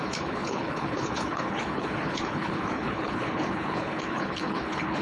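Two people eating rice and curry with their fingers: scattered soft clicks and smacks of chewing and lips close to the microphone, over a steady low hiss.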